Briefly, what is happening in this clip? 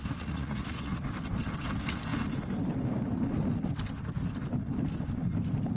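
Wind buffeting the microphone.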